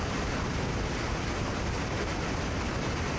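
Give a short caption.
Honda VTR250 V-twin motorcycle cruising at about 115–120 km/h: a steady, loud rush of wind and road noise with the engine running under it.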